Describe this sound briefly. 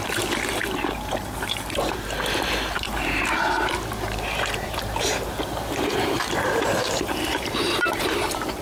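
Close-miked eating: chewing and slurping of spicy stir-fried webfoot octopus, with spoons clinking and scraping against stainless steel bowls, many short clinks throughout.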